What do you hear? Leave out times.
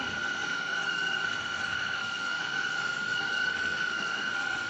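Helicopter turbine engines running at close range: a loud, steady whine with a strong high tone over a rushing noise.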